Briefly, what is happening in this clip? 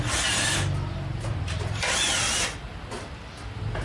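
Cordless drill-driver running as it drives screws into the plywood cabinet frame.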